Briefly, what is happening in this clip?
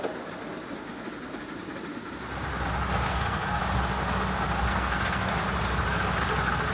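15-inch gauge ride-on train.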